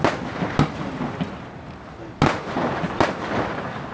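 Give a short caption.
Xplode Purple Crossette 16-shot firework battery firing: a quick run of sharp pops, often in close pairs, each shot launching and its violet crossette stars splitting, with hissing between the pops.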